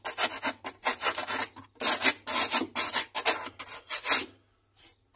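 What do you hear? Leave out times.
Junior hacksaw sawing into expanding foam, in runs of quick back-and-forth strokes broken by short pauses.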